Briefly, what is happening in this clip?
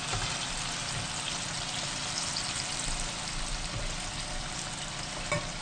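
Pieces of dried cutlassfish deep-frying in hot oil, about 180 °C, in a wok: a steady crackling sizzle, with a few sharp clicks scattered through. The fish is still cooking, not yet done.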